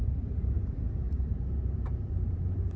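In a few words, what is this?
van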